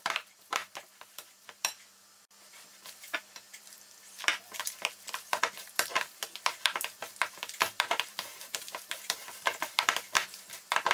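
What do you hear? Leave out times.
A spoon stirring mashed potatoes in a bowl, with irregular clicks and scrapes of the spoon against the bowl.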